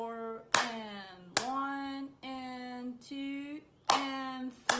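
Hands clapping a rhythm, five sharp claps with a pause in the middle. A woman's voice chants along, holding each syllable on a steady pitch.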